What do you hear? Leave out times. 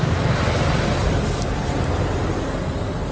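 Motor vehicle passing.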